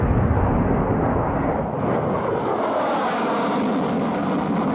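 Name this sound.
jet engine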